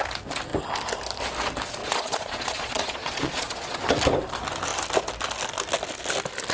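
Crinkly wrapping being pulled off bottles of shampoo and conditioner and crumpled in the hands, a continuous dense crackling.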